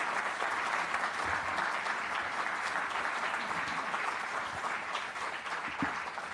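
Audience applauding: dense, steady clapping that slowly thins out near the end.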